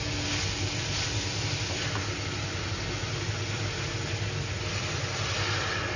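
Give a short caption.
Diced potatoes and vegetables sizzling in a wok as they are stirred with a wooden spatula.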